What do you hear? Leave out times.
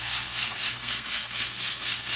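Pot of rice and black beans boiling on the stove.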